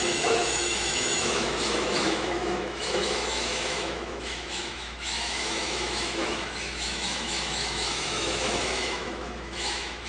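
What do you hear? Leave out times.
MST RMX 2.0 RC drift car's electric motor whining as it is driven around a concrete floor.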